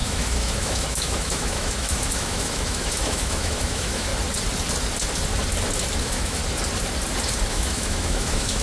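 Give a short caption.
Steady rain falling on pavement and foliage.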